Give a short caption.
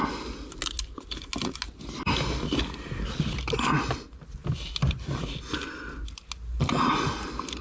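Hands handling car wiring and its plastic loom tubing.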